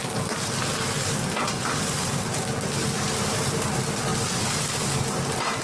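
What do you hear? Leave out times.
Rice sizzling as it stir-fries in a wok over a gas flame. A plastic spatula scrapes and tosses it in quick, rapid strokes in two spells.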